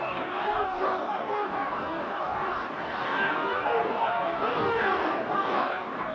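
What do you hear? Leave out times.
Boxing arena crowd: many voices shouting and chattering at once in a steady roar through the whole stretch.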